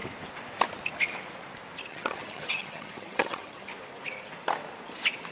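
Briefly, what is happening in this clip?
Tennis rally on a hard court.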